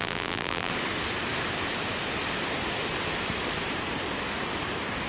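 Steady, even rush of ocean surf.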